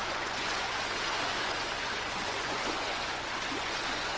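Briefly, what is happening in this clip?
Small waves lapping and washing on a stony lakeshore, a steady rushing wash.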